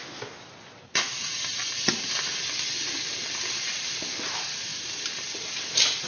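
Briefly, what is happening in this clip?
Hydraulic forging press running as it squeezes a forge-hot steel canister billet flat: a steady pump whine with overtones over a hiss and crackle.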